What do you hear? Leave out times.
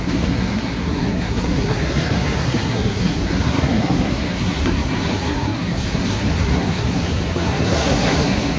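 Long freight train of autorack cars rolling past at close range: a steady rumble and rattle of steel wheels on the rails.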